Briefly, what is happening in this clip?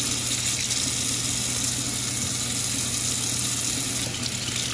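Kitchen faucet running steadily into a stainless-steel sink as raw chicken pieces are rinsed under the stream.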